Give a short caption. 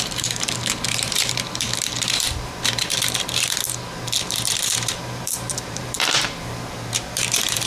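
Six-sided dice clicking and clattering against each other and the table as a handful is gathered and counted out.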